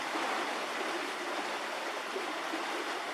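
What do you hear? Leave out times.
Steady, unbroken rushing noise, even in level, with no distinct calls or knocks.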